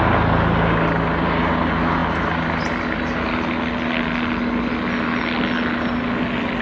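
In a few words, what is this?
helicopter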